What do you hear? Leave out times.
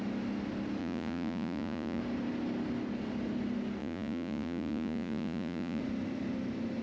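Motorcycle engine running steadily at cruising speed, with wind and road noise, heard from the rider's seat.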